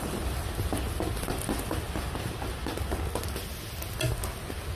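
Metal spatula pressing and tapping a puffing, ghee-roasted semolina-stuffed sweet flatbread on a hot tava: a scattered string of light taps and clicks.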